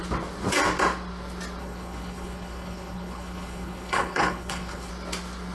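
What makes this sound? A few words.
handling noise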